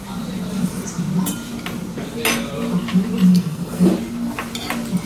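Slurping and chewing a mouthful of spicy mixed cold noodles, with metal chopsticks clicking against a stainless steel bowl a few times.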